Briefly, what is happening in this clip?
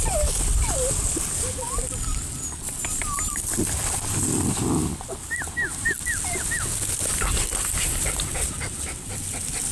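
Soft dog whimpering: faint, thin whines and squeaks come and go.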